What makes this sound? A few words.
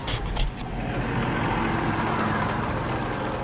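tractor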